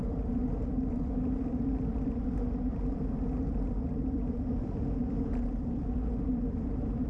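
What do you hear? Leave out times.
Steady, loud road and wind noise from a moving bicycle in car traffic, heaviest at the low end, with cars passing.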